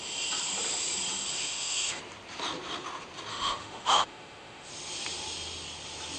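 Soft hissing from work on a maple ball mounted on a wood lathe, in two stretches of about two seconds each. Between them come light knocks and clicks from handling the ball, the sharpest about four seconds in.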